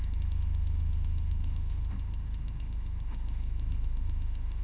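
A boat's engine running steadily at idle with a low hum, with a fast, even ticking over it.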